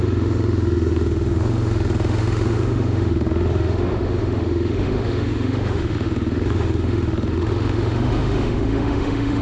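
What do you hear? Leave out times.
Enduro motorcycle engine running steadily while riding, its pitch rising and falling a little.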